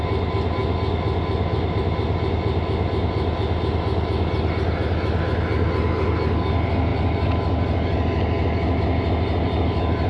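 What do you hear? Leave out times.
3000-horsepower HGMU-30 diesel-electric locomotive standing and running its diesel engine.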